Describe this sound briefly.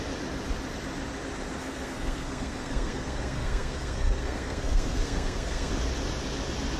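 Steady rushing and rumbling from grain-handling equipment as corn pours from a spout into a semi's grain trailer, with a few brief knocks.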